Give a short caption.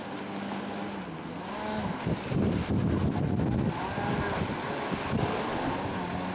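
Yamaha Wave Blaster jet ski's two-stroke engine revving up and falling back again and again over the rush of water.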